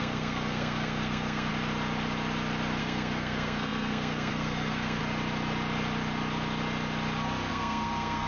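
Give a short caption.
Honda EB6500X generator's single-cylinder engine running steadily under load.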